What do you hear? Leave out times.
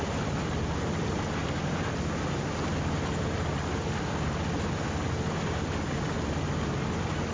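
A boat's engine droning steadily under way, with a continuous rush of water and wind.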